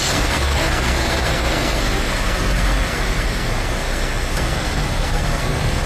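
A 2023 Hyundai Elantra's engine starting with a brief burst of noise, then idling steadily with a low rumble.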